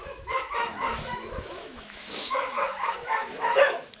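Dog barking in a quick run of short, high yelps.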